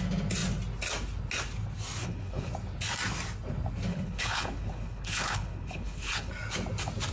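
Wooden spoon stirring and tossing a dry, crumbly panjiri mixture in a large aluminium pot, breaking up its lumps. It makes irregular gritty scrapes and rustles, roughly one a second, as the spoon drags through and the mixture falls back into the pot.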